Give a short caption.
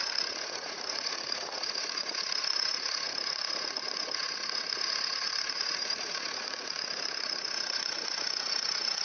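Nuffield Universal tractor engine running steadily as it pulls a three-furrow plough through the ground.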